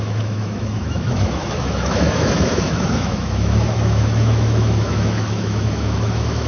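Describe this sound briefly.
Off-road vehicle driving through floodwater: the engine runs under load while water rushes and splashes around the wheels.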